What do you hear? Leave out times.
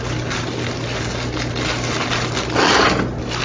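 Clear plastic bag of sliced deli ham crinkling and rustling as hands dig into it and pull out slices.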